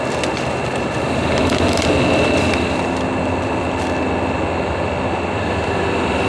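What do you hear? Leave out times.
Plastic instant-onigiri pouch being handled and opened, with a few sharp crinkles and crackles.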